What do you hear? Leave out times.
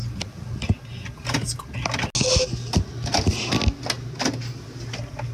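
Office all-in-one printer running: a steady low hum with scattered clicks and knocks of its mechanism and the paper.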